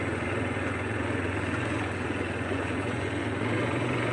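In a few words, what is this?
ATV engine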